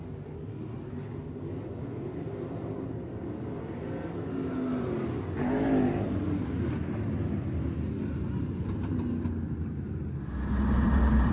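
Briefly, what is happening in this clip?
Dirt-track stock car engines heard from the grandstand as the cars run around the oval.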